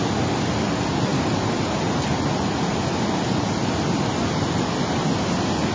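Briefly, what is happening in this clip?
Water rushing out of a dam spillway: a steady, even noise that does not change.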